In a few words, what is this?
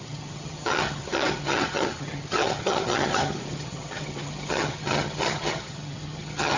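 canvas strokes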